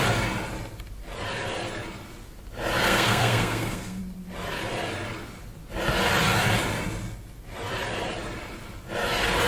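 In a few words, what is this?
breathing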